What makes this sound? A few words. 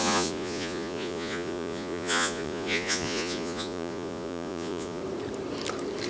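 fizzy drink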